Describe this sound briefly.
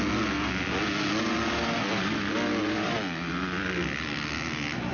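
Motocross bikes racing on a dirt track, their engines revving up and down continuously as riders accelerate and shift through the corners.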